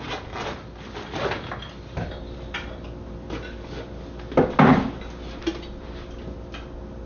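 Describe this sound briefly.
Wooden kitchen cabinet doors and the cans and cups on their shelves being handled.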